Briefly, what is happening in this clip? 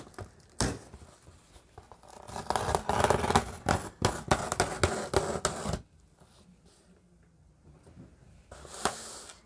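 Cardboard shipping box being opened by hand: packing tape slit and torn, and the cardboard flaps pulled open and rubbed, with many sharp clicks and knocks.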